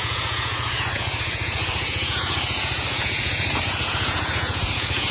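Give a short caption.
High-pressure herbicide spray from a hose nozzle hissing steadily, with a low steady hum underneath.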